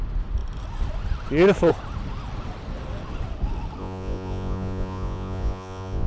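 Steady low rumble of wind on the microphone, over the wash of the sea.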